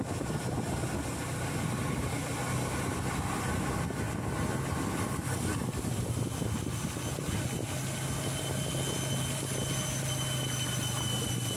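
Motorcycle engine running at a steady pitch while riding, under a continuous rushing noise.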